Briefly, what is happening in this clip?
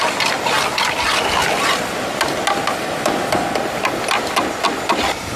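Hot oil sizzling as besan batter drips through a perforated ladle to fry boondi.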